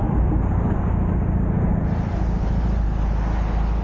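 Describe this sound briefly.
Braaap Moto4 motorcycle engine under way.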